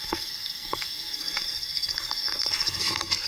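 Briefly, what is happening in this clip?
Footsteps crunching through dry leaves and forest litter at an irregular walking pace, over a steady high trill of night insects.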